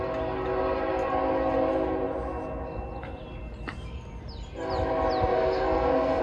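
CN diesel locomotive's air horn, not yet in sight: one long blast, a pause of about a second, then a second long blast, the opening of the grade-crossing signal. A few faint bird chirps in the gap.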